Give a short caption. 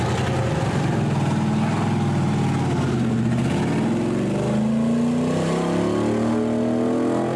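Lifted Chevy pickup mud truck on tractor-tread tires wading through a muddy river, its engine revving up and down several times, with water and mud splashing and churning around the tires.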